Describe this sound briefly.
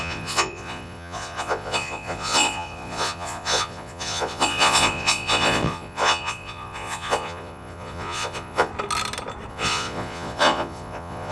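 Metal tools and exhaust parts clinking and knocking in irregular handling, some strikes ringing briefly, during hand work fitting motorcycle exhaust header pipes.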